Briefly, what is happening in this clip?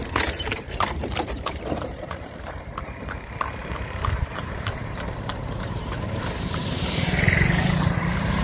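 Hoof clops and wooden knocking of an animal-drawn cart going by on the road.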